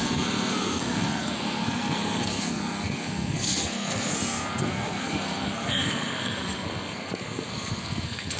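Wind buffeting the microphone of a handlebar camera on a moving bicycle, a steady low rumble with ragged gusts and a few thumps near the end.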